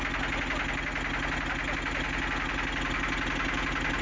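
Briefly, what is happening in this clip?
Engine running steadily with a fast, even beat and no change in speed.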